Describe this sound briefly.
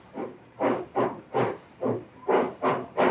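Baldwin-built cog-railway steam locomotive of the Manitou and Pike's Peak Railway chuffing as it works, with steam hissing from the cylinders.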